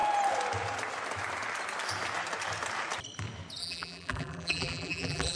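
Basketball bouncing on a wooden sports-hall floor during play, with short high shoe squeaks and players' voices echoing in the hall.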